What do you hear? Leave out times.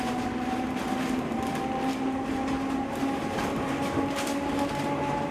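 Ride inside a moving Adelaide H class electric tram.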